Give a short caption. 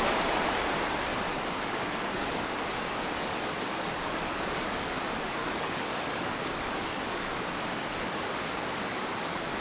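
Mountain stream rushing over rocks.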